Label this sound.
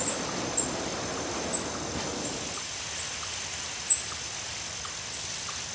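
bird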